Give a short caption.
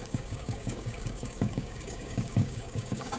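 Wire whisk beating raw eggs in a stainless steel bowl: a fast, continuous clatter of the wires clicking and scraping against the metal.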